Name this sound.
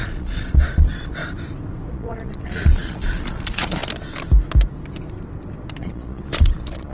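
knocks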